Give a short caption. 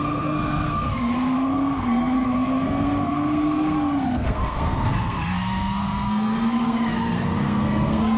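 BMW E36 3 Series drifting: its engine revs repeatedly rise and fall at high rpm over the continuous skid of the rear tyres.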